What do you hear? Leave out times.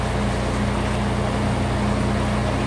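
A steady low machine hum with room noise, with faint rustles of paper journal pages being handled.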